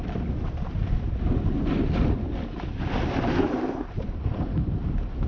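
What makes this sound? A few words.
wind noise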